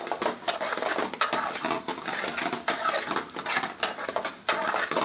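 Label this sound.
pan stirring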